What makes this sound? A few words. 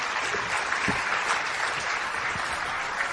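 applause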